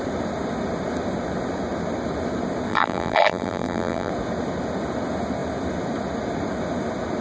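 Steady hum of an idling vehicle heard from inside its cab. About three seconds in it is broken by two short, sharp blips, and the second is the louder.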